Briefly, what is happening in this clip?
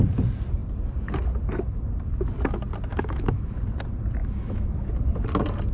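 Steady wind and water noise around a small boat, with scattered clicks and knocks as the top cover of a Suzuki 2 hp outboard is unlatched and lifted off. The outboard itself is not running: it has failed to start.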